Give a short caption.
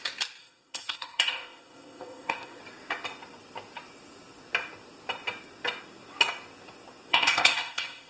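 The saw chain of a Homelite XP-1020 chainsaw being pulled around its bar by hand, the metal links clicking and rattling over the bar and drive sprocket in irregular bursts. The chain is being checked to see that it runs freely around the bar.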